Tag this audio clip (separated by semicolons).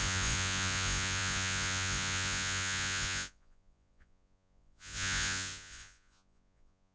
hiss; deodorant; steam; aerosol; perfume; air-freshener